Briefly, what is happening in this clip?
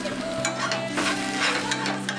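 Sliced onions in red masala paste frying and sizzling in a nonstick pan while a flat metal spatula stirs them, with frequent scrapes and taps of the spatula against the pan.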